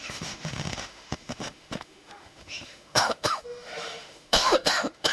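Short, sharp cough-like bursts of a person's voice, several in quick succession in the second half, with a few clicks between them.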